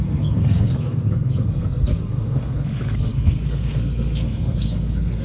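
Birds chirping, many short high calls scattered throughout, over a steady low hum.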